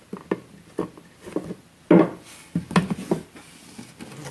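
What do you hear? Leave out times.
A hardcover picture book being handled and opened, its stiff pages turned by hand: scattered taps and knocks with soft paper rustling.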